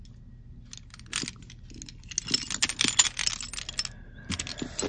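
Silver-tone metal panel necklace with enamel panels and a rolo chain clinking and rattling as it is handled, small sharp metallic clicks. The clicks start after a quiet first second, are thickest in the middle, pause briefly and return near the end.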